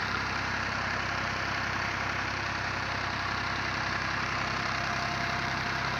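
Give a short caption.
Massey Ferguson 260 Turbo tractor's diesel engine running steadily, driving a tubewell water pump through its drive shaft.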